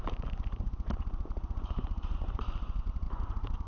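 Handling noise from a small helmet camera being held and adjusted by hand: a steady low rumble on the microphone with scattered small clicks and scrapes, and one sharp click about a second in.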